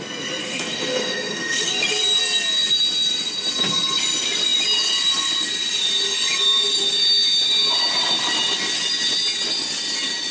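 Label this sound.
train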